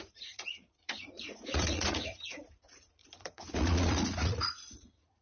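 Domestic pigeons cooing in wooden nest boxes, with several short bursts of wing flapping and rustling.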